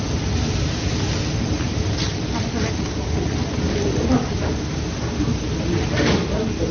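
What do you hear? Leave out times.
Kebab shop ambience: a steady low rumble with indistinct background voices and a few brief clicks.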